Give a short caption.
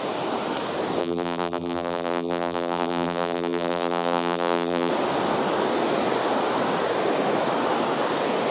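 Ocean surf breaking and washing up on the beach: a steady rush of waves that swells louder now and then.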